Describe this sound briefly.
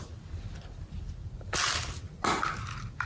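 Hard plastic toy compact handled close to the microphone: rubbing and brushing swishes, with a few sharp clicks as its lid snaps open and shut.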